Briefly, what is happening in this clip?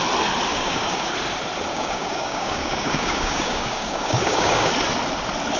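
Small lake waves lapping and washing over flat sandstone ledges at the water's edge.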